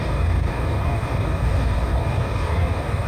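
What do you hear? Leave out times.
Passenger train running along the track, heard from inside a carriage: a steady low rumble of wheels on rails.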